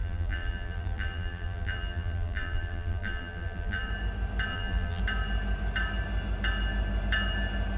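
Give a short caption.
Freight train rolling past with a rhythmic clicking of wheels over rail joints over a low rumble. The rumble grows steadily louder as Norfolk Southern diesel locomotives approach, and steady high ringing tones run throughout.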